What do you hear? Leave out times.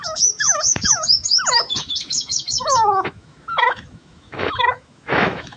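Grey francolin calling at close range.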